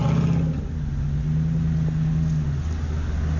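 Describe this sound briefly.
Jeep SUV engines labouring in low gear up a steep muddy slope.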